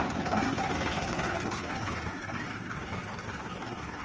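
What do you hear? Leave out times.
Sonalika DI 47 RX Mahabali tractor's diesel engine running as the tractor is driven about.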